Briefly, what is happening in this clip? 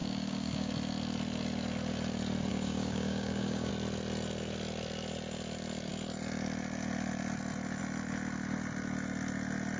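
Small motorcycle engine on a homemade mini tractor running steadily while the machine tills dry soil.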